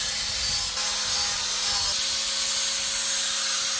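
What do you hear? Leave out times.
Angle grinder with an abrasive disc grinding steel.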